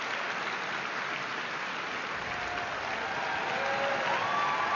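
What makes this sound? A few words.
applause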